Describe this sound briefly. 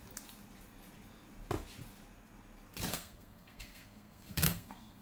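Sparse handling noises.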